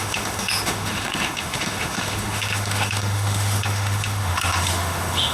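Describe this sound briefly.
Irregular light clicks and small metallic clinks of a child's bicycle wheel and its axle being fitted by hand to a wooden roof-batten frame. A low steady hum runs underneath.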